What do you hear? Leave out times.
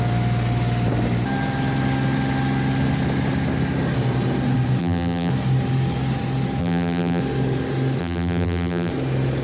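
Boat engine running steadily aboard a coast guard rescue boat, a low drone heard from its deck.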